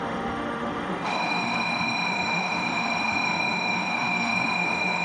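A steady, high-pitched warning signal with several pitches sounding together starts abruptly about a second in and cuts off about five seconds later, over the steady background noise of a Shinkansen platform.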